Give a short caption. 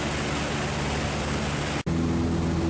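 Maule MX-7's engine and propeller drone, heard from inside the cockpit.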